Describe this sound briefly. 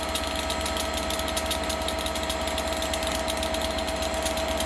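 Class 67 diesel locomotive's EMD 12-710 two-stroke V12 engine ticking over steadily, a low rumble with a high steady hum on top.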